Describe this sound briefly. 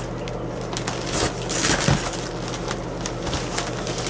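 Wrapping paper tearing and crinkling while a large cardboard box is cut and pulled open by hand. The rustling comes in irregular swells, with occasional sharp knocks against the cardboard.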